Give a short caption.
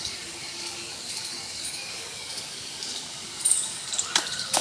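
Fingertip tapping on a smartwatch's touchscreen and body.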